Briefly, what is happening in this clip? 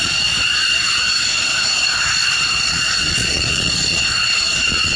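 Belgian F-16's Pratt & Whitney F100 turbofan running at taxi power: a loud, steady jet whine made of several high tones held at one pitch, over a low rumble.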